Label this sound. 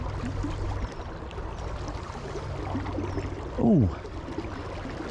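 river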